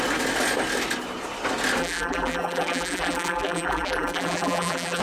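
1981 GMC C7000 dump truck heard from inside the cab: the engine running, with a steady stream of clicks and rattles from the cab.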